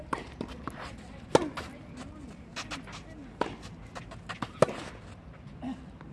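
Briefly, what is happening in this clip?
Tennis balls struck by rackets and bouncing on a clay court during rallies: sharp pops at irregular intervals, some close and loud, others distant, with voices talking faintly in the background.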